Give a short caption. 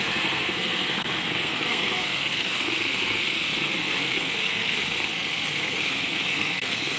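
Sawmill saw and its motor running steadily as balsa timber is fed through and cut.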